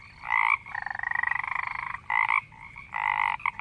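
Frog calling: short croaks alternating with longer, rapidly pulsed trills, the longest lasting over a second.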